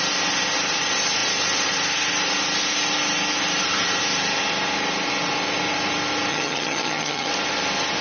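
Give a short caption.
Hydraulic press power unit running with a steady multi-tone hum.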